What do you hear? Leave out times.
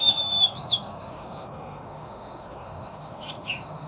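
Small songbirds chirping and calling in short high notes, with a quick run of evenly spaced chirps and a few louder flurries of rapid notes.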